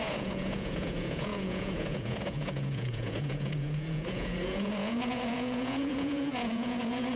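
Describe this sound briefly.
Rally car's Honda S2000 four-cylinder engine heard from inside the cockpit, running loud and near the top of its revs on a gravel stage.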